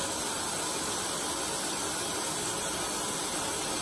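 Bathroom sink faucet running steadily into the basin, an even hiss of water.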